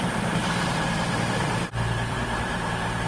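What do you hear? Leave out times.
Underfloor diesel engines of two coupled Class 221 Super Voyager diesel-electric trains running at the platform, a steady engine hum.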